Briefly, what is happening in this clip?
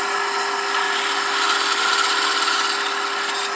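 Bandsaw running with a steady hum while its blade cuts through thick blocks of wood; the cutting noise rises and falls as the wood is fed into the blade.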